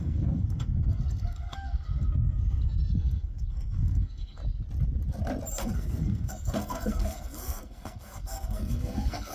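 Several short animal calls, typical of farm livestock, over a steady low rumble.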